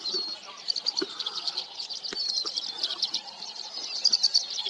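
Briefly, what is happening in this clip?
A dense chorus of wild birds chirping and trilling without a break, many fast, high trills overlapping.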